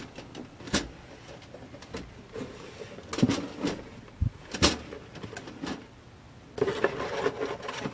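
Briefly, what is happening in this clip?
A cardboard costume box being opened by hand, with its cellophane window and the plastic mask inside crinkling and rustling through scattered short clicks and scrapes.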